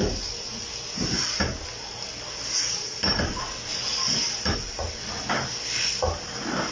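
A spatula stirring and turning rice in a frying pan as it is mixed into sweetened milk: irregular scrapes and soft knocks against the pan, the sharpest about three seconds in, over a faint steady hiss.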